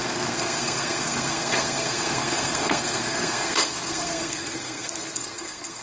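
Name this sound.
lathe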